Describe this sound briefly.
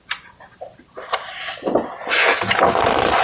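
Pages of a picture book being turned by hand: a couple of faint taps.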